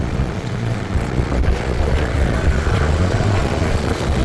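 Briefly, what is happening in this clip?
A car driving slowly, its low road and engine rumble heard from inside, with wind gusting over the phone's microphone.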